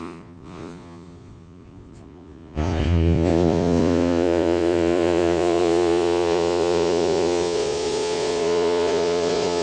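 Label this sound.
pulling tractor engine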